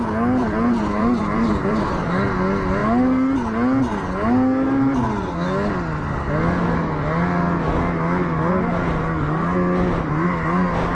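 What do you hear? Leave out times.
Ski-Doo Freeride 146 snowmobile's turbocharged two-stroke engine under way.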